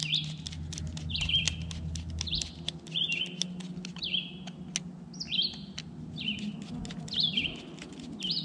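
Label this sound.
bird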